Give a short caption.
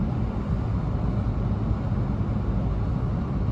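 Steady low rumble of running noise inside the cabin of an E2 series Shinkansen as it runs alongside a station platform.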